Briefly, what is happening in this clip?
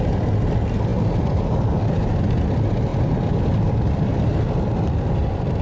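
Steady rumble of a car driving at speed on a paved road, the engine and tyre noise heard from inside the cabin.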